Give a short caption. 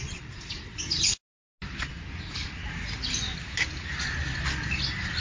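Birds chirping.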